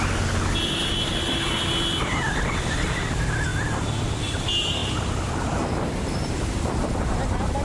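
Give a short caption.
Riding a two-wheeler through city traffic: its engine hums steadily under constant wind and road noise, while vehicle horns give short toots several times.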